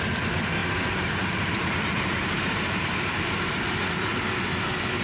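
Yanmar combine harvester's diesel engine running steadily as the machine travels over rice stubble. It is running empty, not harvesting, because it is out of grain bags.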